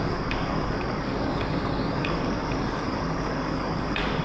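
Chalk writing on a chalkboard: a few short, sharp taps and scrapes of the chalk against the board, the loudest about four seconds in, over a steady hiss.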